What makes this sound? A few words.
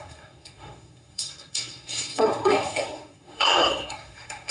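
weight plates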